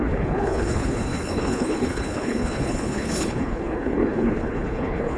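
Limited express train pulling out of a station: steady rumble of the running train, with thin high whining tones from about half a second in, cut off about three seconds in by a brief sharp high squeal.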